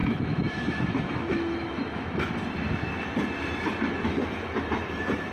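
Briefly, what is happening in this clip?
Passenger train coaches rolling past, wheels clattering over rail joints and points in a continuous rumble. Several brief high-pitched wheel squeals come through it.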